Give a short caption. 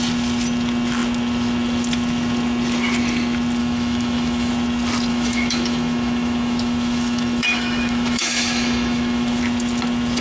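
Metal hand tool clinking and scraping against a locomotive journal box while an oil-soaked journal pad is packed in.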